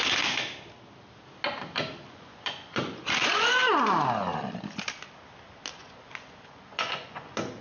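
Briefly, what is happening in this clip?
Impact wrench on the car's lug nuts.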